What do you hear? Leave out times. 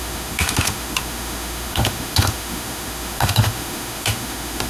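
Computer keyboard being typed on: single keystrokes and short quick runs of them, irregular.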